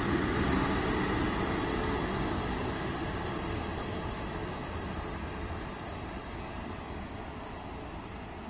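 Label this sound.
electric locomotive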